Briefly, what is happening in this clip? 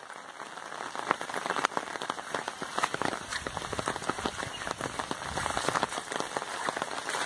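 Steady heavy rain falling, a dense patter of drops.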